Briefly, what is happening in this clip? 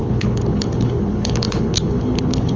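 Hook pick and tension wrench working the pins of a U-Haul disc padlock during single pin picking: small, irregular metallic clicks and scrapes, often in quick clusters.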